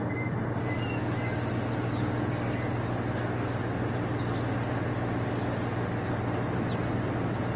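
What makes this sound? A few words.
train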